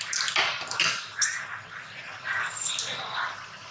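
Small metal sewing tools handled on a worktable: a run of light clicks and clinks, with a louder metallic clink near the end as the small scissors are picked up.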